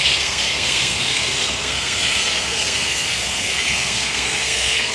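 A colony of grey-headed flying foxes in the roost trees, giving a continuous din of overlapping high squabbling calls, with a low rumble underneath.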